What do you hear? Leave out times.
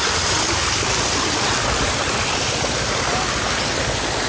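Steady rushing noise of running water.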